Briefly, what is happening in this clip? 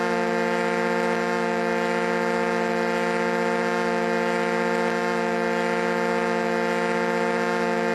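Foghorn blowing one long unbroken blast: a steady low note with many overtones that neither rises, falls nor stops.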